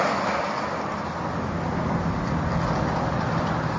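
A motor engine running steadily, a low hum that grows a little stronger about two seconds in, over open-air background noise.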